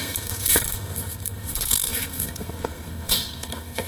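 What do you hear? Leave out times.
Scattered light metallic clicks and clinks of hand tools: a 19 mm crow's foot wrench on an extension being handled and fitted at the base of a diesel hand primer pump.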